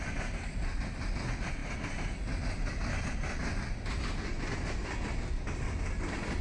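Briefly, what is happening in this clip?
Freight train of coal hopper cars rolling past, a steady loud rumble with the wheels clattering over the rails.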